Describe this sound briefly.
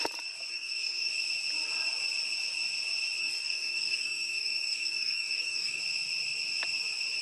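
Steady, shrill drone of insects calling without a break, a high pitched tone with overtones.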